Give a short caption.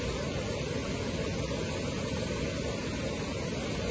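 Floodwater rushing across a road in a fast torrent: a steady, even rushing noise with no breaks, heaviest in the low range.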